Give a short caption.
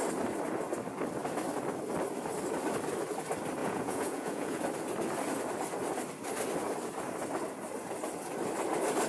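Sir Syed Express passenger train running on the track, its wheels clattering over the rails.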